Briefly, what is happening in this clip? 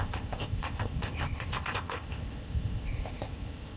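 Scattered light clicks and taps of metal carburetor parts as a Holley float bowl is pushed back into place and handled, over a steady low hum.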